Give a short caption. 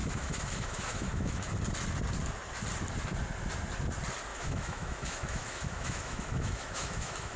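Pencil sketching on paper, with short scratchy strokes, under a loud, uneven low rumble of air or handling noise on the phone's microphone.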